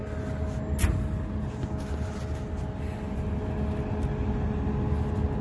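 Steady hum and low rumble of a large Carrier rooftop air-conditioning unit running, with one sharp click about half a second in.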